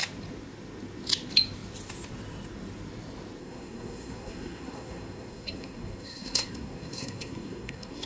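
Whittling knife blade making stop cuts into koa wood: a handful of short, sharp snicks at uneven intervals, over a faint steady hum.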